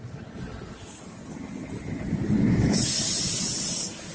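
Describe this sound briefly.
A New Jersey Transit train of multilevel coaches passing close by with wheel-and-rail rumble.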